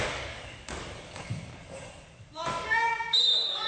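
Goalball, a hard rubber ball with bells inside, landing on the wooden court with a thud right at the start. Its bells rattle as it rolls across the floor for about two and a half seconds, with a couple of further knocks.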